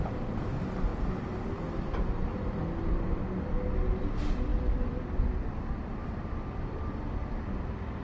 Downtown, Detroit, MI, USA - riverwalk
riverwalk, downtowm detroit
January 2011